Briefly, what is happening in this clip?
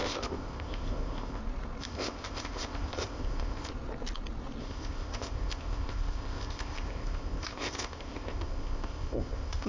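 Close-miked eating of soft mousse cake: wet mouth sounds and small clicks as she chews, and a spoon scraping the cake board, over a steady low rumble.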